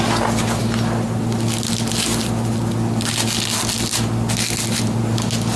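Nylon Y-strap harness being handled and fitted around a head: bursts of crinkly rustling and crunching, a short one about one and a half seconds in and a longer run from past the middle until near the end, over a steady low hum.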